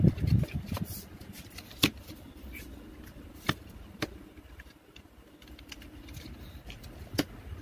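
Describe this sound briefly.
Toy packaging handled close to the microphone: a cardboard box and plastic wrapping being worked by hands, with many scattered small clicks and crinkles.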